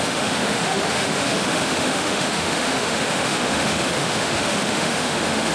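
Many fish thrashing and jumping in the shallow water of a drawn seine net, making a dense, steady splashing.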